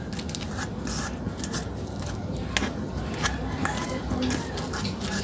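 A metal fork mashing peeled bananas in a stainless steel bowl: irregular clinks and scrapes as the tines strike the bowl.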